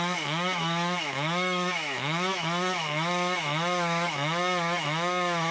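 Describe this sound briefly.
Two-stroke chainsaw ripping lengthwise along a suren log.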